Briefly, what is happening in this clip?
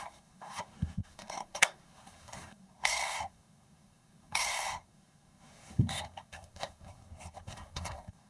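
Parts being handled: a scatter of knocks, clicks and scraping.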